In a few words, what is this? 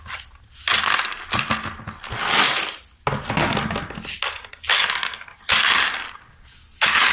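beans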